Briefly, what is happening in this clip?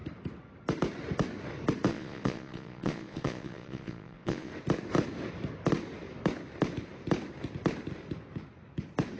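Aerial fireworks firing in rapid succession.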